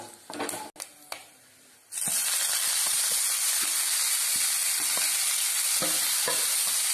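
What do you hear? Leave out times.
Several knocks and clinks against the pan.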